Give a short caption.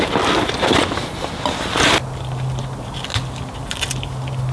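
Rustling and clunking of gear being handled in a rucksack, with a few sharp knocks.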